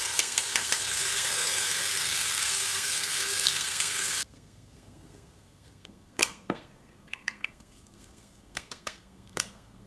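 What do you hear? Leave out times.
Toothbrush scrubbing teeth.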